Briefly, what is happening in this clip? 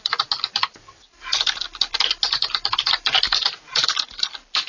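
Typing on a computer keyboard: quick runs of keystrokes with brief pauses between them.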